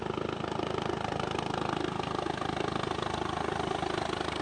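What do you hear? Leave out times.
Air ambulance helicopter coming in to land: steady rotor and engine noise grows louder as it approaches and descends.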